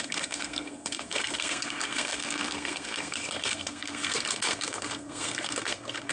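Small clear plastic bag crinkling and crackling in irregular bursts as it is handled with a circuit-board kit inside.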